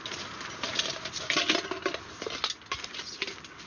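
Snow Peak titanium pot set clinking and clanking as it is taken out of its mesh stuff sack and handled, the nested pots, lid and wire handles knocking together. The loudest clanks come about one and a half seconds in, with a brief light metallic ring.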